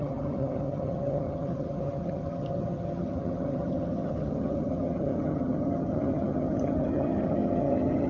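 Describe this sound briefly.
Distant outboard speedboat with a 1995 Yamaha V-Max two-stroke engine running hard on the approach for a flyby.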